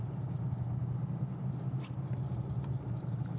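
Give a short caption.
A boat's engine running steadily with a low hum while water sloshes at the side of the hull.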